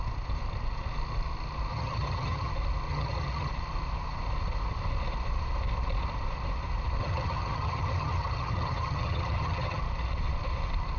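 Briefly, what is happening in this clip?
Motorcycle engine running steadily while riding, under a heavy low rumble.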